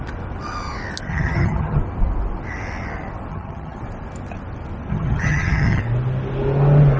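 A gull calling three times, short calls about two seconds apart, with dull low thumps around one and a half and five and a half seconds in and a low steady hum near the end.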